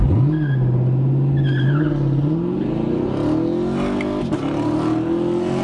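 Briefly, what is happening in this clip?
Camaro SS 6.2-litre V8 heard from inside the cabin, running under load.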